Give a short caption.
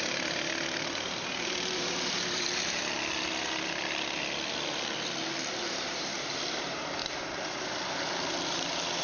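Several Prokart racing kart engines running hard as the karts pass close by, overlapping, their pitch rising and falling as they accelerate out of corners and back off into them.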